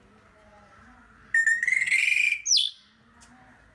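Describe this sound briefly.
Common hill myna calling.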